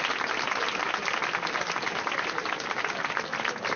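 Crowd applauding, a dense steady clapping.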